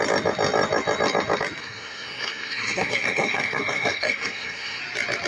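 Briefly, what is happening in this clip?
Corded rotary hammer drill boring into a concrete building edge: rapid hammering strokes with the motor's whine, in three bursts separated by short pauses where the drill runs lighter.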